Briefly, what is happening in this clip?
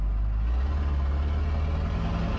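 Tuned turbo-diesel pickup engine, which the owner rates at 700–800 hp, pulling at full throttle. Its pitch climbs in steps through the gears, holds a steady note.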